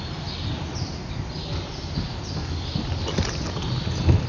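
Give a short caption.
Hoofbeats of a Friesian horse in harness on the arena's sand footing, with the low rumble of a four-wheeled driving carriage rolling behind. A few sharper knocks sound.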